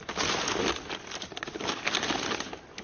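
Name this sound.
plastic bag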